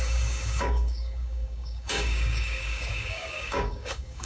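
Air-ride solenoid valve releasing compressed air from the reservoir tank into the rear air springs: a hiss that stops with a click about a second in, then opens again with a click about two seconds in, hisses for about a second and a half and clicks shut. Over a steady low hum.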